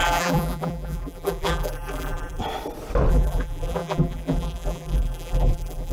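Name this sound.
microwave oven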